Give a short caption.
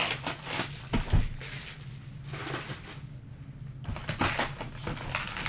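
Trading-card pack wrappers crinkling and tearing as the packs are handled and ripped open by hand, in irregular sharp rustles.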